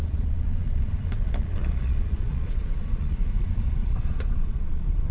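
Tipper truck's diesel engine running, heard inside the cab: a steady deep rumble that grows heavier about two-thirds of the way in, with a few sharp clicks and knocks from the cab.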